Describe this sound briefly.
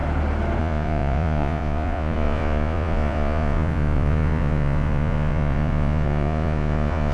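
Engine of a 1998 Ingersoll-Rand SD70D single smooth-drum vibratory roller running as it drives across a dirt yard.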